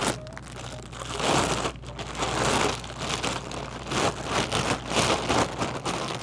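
Thin plastic bag crinkling and rustling in irregular bursts as it is worked off a new trumpet, with a few louder crackles.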